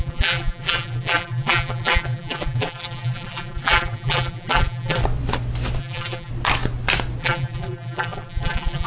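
A tarot deck being shuffled in the hands: a steady run of crisp card slaps, about two a second.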